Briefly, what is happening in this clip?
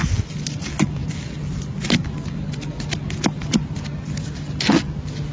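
Fluffy slime being poked and pressed with fingers in a plastic tub, giving irregular crackles and small pops, over a steady low hum.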